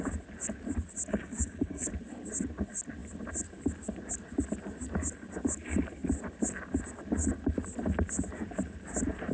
Utena, Lithuania, Kloviniai lake underwater
Hydrophone recording in Kloviniai lake. And soon there will be another landscape because our city council decided to drain the water in the lake for the reason of dam repair...
Utenos rajono savivaldybė, Utenos apskritis, Lietuva, 21 June 2021